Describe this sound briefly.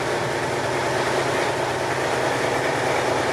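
NS 2200-class diesel-electric locomotive hauling vintage coaches slowly past: a steady diesel engine drone mixed with the clatter of wheels over rail joints.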